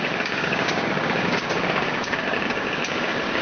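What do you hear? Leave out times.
A knife slicing and scraping through the flesh of a large trevally along its backbone on a wooden block.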